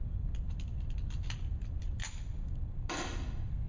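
A few faint clicks, then about three seconds in a single sharp air pistol shot that rings briefly off the walls of the indoor range.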